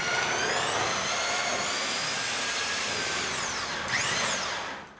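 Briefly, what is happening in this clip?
Milwaukee Super Hog right-angle drill turning a self-feeding Greenlee Nail Eater II bit up into wooden framing: a loud, steady motor whine.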